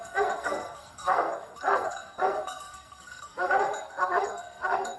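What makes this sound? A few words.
dog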